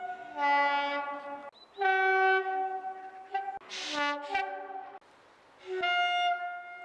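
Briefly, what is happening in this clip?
British Rail Class 37 diesel locomotives sounding their two-tone air horns: a long series of separate blasts, high and low notes in turn, across several passing trains.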